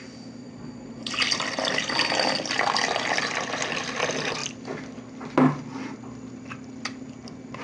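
Water poured from a jug into a bowl of white glue, a steady splashing pour lasting about three seconds. About a second after the pour stops comes a single sharp knock.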